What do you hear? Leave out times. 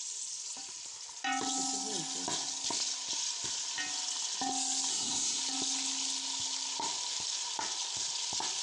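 Sliced onions and ginger-garlic paste sizzling in hot oil in a metal cooking pot, with a spoon knocking and scraping against the pot as they are stirred.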